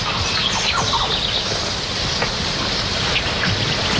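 Jungle ambience: birds chirping in short falling notes over a steady high hiss of insects, with a few sharp ticks later on.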